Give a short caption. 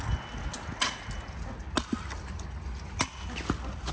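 Axe chopping a raw leg of lamb.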